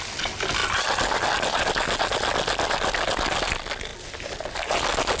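Raw pork ribs being mixed by hand with dry spices, a dense rustling full of small clicks in two stretches, with a short break about four seconds in.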